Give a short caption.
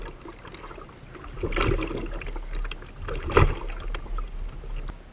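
Water splashing and lapping against a kayak's hull as it is paddled over choppy lake water.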